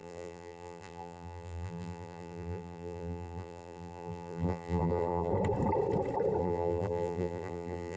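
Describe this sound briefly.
Scuba diver breathing through a regulator underwater.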